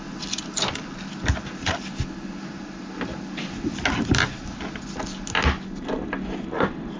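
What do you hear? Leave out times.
Handling noises: a series of short clicks and knocks as cables, plug connectors and a small plastic controller are moved about and set down on a tabletop.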